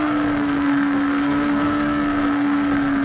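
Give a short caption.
Sport motorcycle engine running hard at track speed, heard over heavy wind rush.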